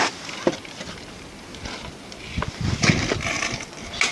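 Handling noise: a brief rustle at the start, more rustling and knocking around three seconds in, and one sharp click a little after four seconds, the loudest sound.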